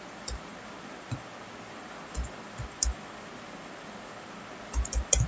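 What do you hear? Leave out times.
Computer keyboard keystrokes, sparse and irregular, over faint background hiss.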